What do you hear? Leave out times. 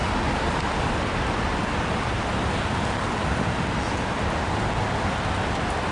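Steady traffic noise of cars and trucks on a wet road, tyres running on the water, mixed with rain falling on an umbrella held overhead.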